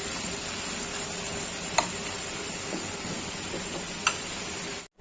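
Steel spoon clinking twice against an iron kadhai while stirring a thick, sticky coconut-almond mixture, over a faint steady hiss with a thin high tone.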